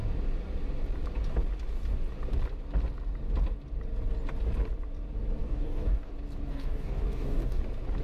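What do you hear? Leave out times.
Off-road vehicle's engine pulling slowly over a rough sandy track.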